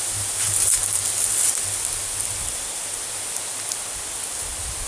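A short burst of rustling and crackling leaves about a second in, over a steady high hiss.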